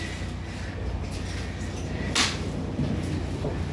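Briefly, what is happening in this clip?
Loaded manual pallet jack rolling across a trailer's wooden floor: a steady low rumble.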